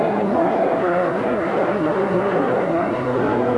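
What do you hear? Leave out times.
A pack of stock cars racing on a short oval track, several engines running hard together in a steady, unbroken din.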